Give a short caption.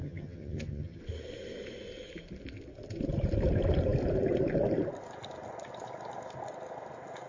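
Scuba diver's breathing heard underwater.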